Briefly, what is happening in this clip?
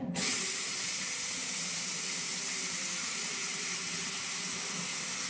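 Laser cutting machine cutting a metal round tube: a steady hiss of gas at the cutting nozzle, with faint low motor tones underneath.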